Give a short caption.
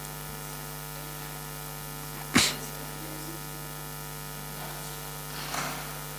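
Steady electrical mains hum from the microphone and sound system.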